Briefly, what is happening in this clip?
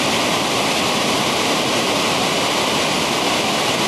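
River water pouring over a wide, low waterfall and churning through rapids between large boulders: a steady, unbroken rush.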